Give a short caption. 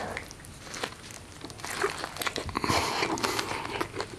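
A person biting into a grilled chicken burger and chewing the mouthful.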